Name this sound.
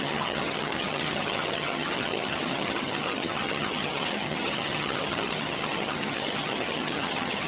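river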